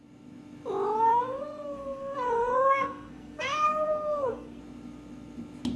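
Long-haired domestic cat giving three long, drawn-out meows, the second one shorter, a cat asking to be let outside.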